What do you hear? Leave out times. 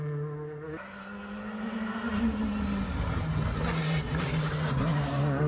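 A rally car's engine at full throttle on a tarmac stage through a hairpin. It revs up through the gears with a drop in pitch at each shift, falls away under braking into the bend.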